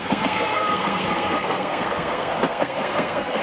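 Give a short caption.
Long locomotive-hauled passenger train passing close by at speed: a steady rumble and rattle of carriages and wheels on the rails.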